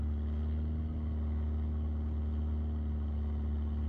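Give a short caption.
Longtail boat engine running steadily under way, a constant deep drone that holds its pitch throughout.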